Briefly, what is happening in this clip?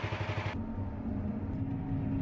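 Diesel engines of farm machinery running steadily, the sound changing abruptly several times as one machine gives way to another.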